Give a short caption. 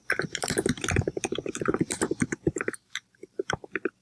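Typing on a computer keyboard.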